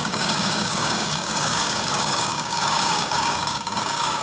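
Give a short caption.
Chain hoist lowering a lawn tractor's V-twin engine.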